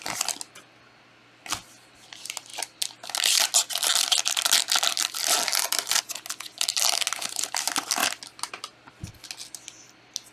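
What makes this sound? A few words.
card pack wrapper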